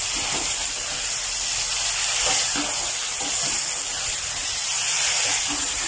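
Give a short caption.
Chicken breast pieces and cucumber sizzling steadily as they are stir-fried in a non-stick pan, with a spatula stirring and now and then clicking against the pan.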